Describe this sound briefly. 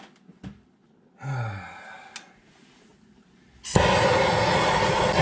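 Light metal clinks of tools being handled.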